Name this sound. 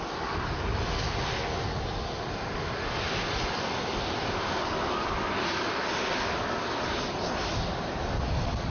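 turboprop aircraft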